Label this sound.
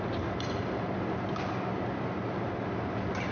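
badminton racquet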